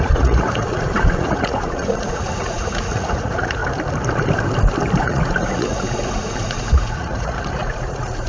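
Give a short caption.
Underwater sound picked up by a diving camera on a scuba dive.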